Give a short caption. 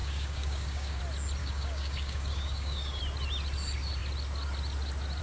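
Small birds chirping and calling in short rising and falling notes.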